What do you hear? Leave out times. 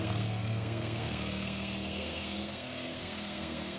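A super stock pulling tractor's diesel engine running hard and loud.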